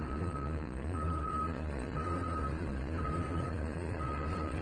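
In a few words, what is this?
backup alarm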